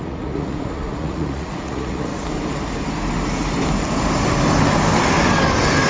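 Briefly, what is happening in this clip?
Great Western Railway Hitachi Intercity Express Train running through the station at speed without stopping.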